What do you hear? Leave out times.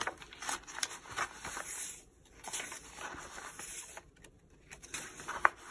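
Paper rustling as the pages, folded booklet and tags of a handmade junk journal are handled and turned: soft crackles and flaps on and off, with a few brief pauses.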